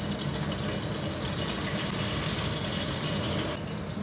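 Hot oil sizzling steadily in a stainless-steel wok as a whole fried red fish is lifted out with a spatula. The hiss drops away abruptly near the end.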